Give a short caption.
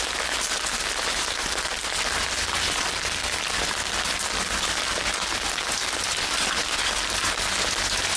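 Steady rain falling, with many sharp individual drop hits over an even hiss.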